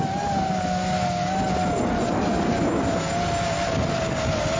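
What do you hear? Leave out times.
ZMR250 racing quadcopter's four brushless motors and propellers whining loudly, heard from the camera mounted on the quad, the pitch wavering up and down as the throttle changes. Wind buffets the microphone underneath.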